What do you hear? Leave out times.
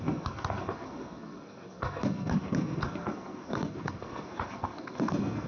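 Aerial fireworks display.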